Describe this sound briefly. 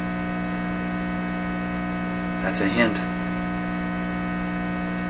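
PYE 39HC valve shortwave receiver humming steadily through its speaker, a mains hum with a stack of evenly spaced tones and no station coming through: the symptom of the fault in the set.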